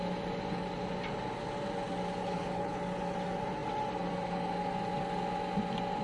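Ropa Maus 4 sugar-beet cleaner-loader running steadily, a constant machine hum with several fixed tones.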